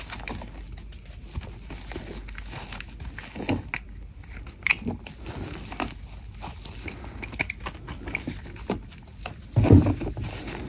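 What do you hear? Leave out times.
Snap-off utility knife blade scraping the surface of a lump of Mokko clay: soft, uneven scratching and crumbling of clay crumbs.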